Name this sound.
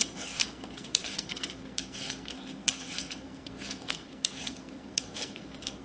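vegetable peeler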